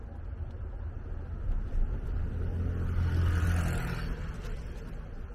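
A car driving past, its engine hum and tyre noise swelling to a peak about three seconds in, then fading away.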